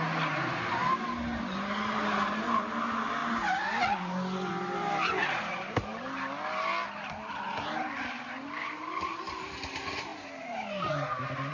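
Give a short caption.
Two cars driven hard through a bend, engines revving up and down repeatedly and tyres squealing as they slide, leaving tyre smoke.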